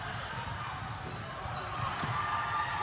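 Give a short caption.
Girls' basketball game on a hardwood court: the ball bouncing as it is dribbled, a few short high sneaker squeaks, and a steady murmur of spectators chatting in the gym.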